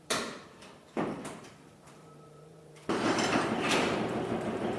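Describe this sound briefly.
Loose plasma-cut steel plates clanking and knocking against a steel welding table: half a dozen sharp metallic knocks.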